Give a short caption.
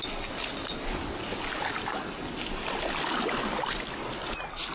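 Double-bladed kayak paddle strokes.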